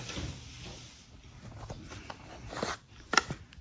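Hands handling a cardboard collector box and its plastic tray: faint rustling and scraping, with a few sharp clicks in the second half as fingers work the die-cast car out of the tray.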